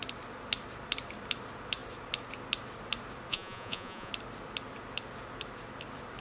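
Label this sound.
adjustment screw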